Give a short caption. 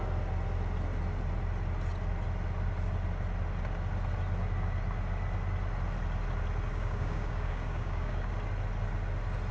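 Dump truck's diesel engine running steadily while its hydraulic hoist raises the loaded bed to tip out the dirt.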